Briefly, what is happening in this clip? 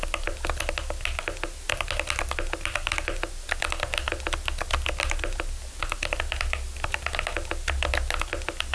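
Steady fast typing on a Drop CTRL High Profile mechanical keyboard fitted with silicone-greased Holy Koala tactile switches (Durock Koala housings, Halo stems) and PBT keycaps: a dense run of key clacks broken by a few short pauses.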